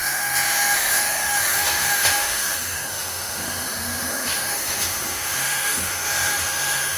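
Electric pet grooming clippers buzzing steadily as they shave a young poodle puppy's neck fur, the pitch dipping briefly a couple of times as the blades pass through the coat.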